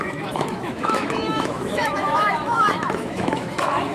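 Voices talking and calling out, with a few sharp pops of pickleball paddles hitting the plastic ball.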